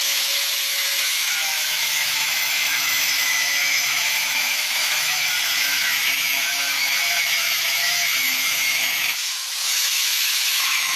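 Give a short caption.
Angle grinder disc cutting through a steel knife blank: a steady, high-pitched grinding of the disc on metal.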